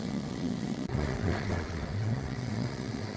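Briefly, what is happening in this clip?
Vintage Lisbon tram running along street track, heard from on board: a steady low rumble of its wheels on the rails.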